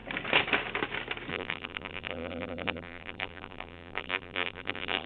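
Paper wrapping crinkling and tearing as it is pulled off a package by hand, a fast irregular run of rustles and crackles, with a brief hum about two seconds in.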